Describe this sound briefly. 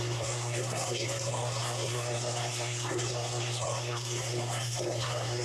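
Water sloshing and splashing in a large tub as hands move through it, over a steady low hum.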